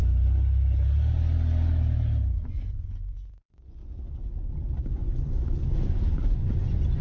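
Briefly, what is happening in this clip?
Steady low rumble of a Mitsubishi Pajero's engine and running gear heard from inside the cabin while driving.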